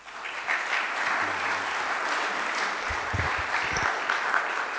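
Audience applauding, building up over the first second and thinning out near the end. A few low thumps about three seconds in, from the lectern microphone being handled.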